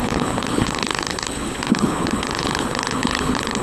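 Volkswagen R32 rally car heard from inside the cabin while braking into a bend. Its engine and drivetrain come through as a low buzzing in short pulsed bursts.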